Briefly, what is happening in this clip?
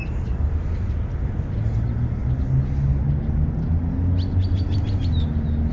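Birds calling in a few short, quick series of high notes over a steady low outdoor rumble.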